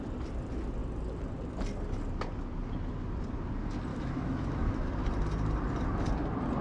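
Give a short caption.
Steady rolling noise of a bicycle ridden along stone paving.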